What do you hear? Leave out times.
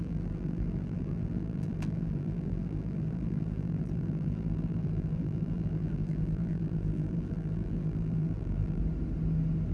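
Boeing 737-700's CFM56 jet engines running at taxi power, heard from inside the cabin as a steady low drone.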